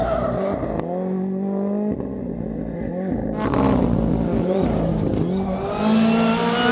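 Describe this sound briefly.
Ford Fiesta R5 rally cars' turbocharged 1.6-litre four-cylinder engines running hard, revving up and falling back again and again through gear changes.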